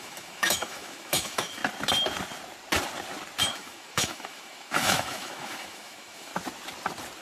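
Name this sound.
knocking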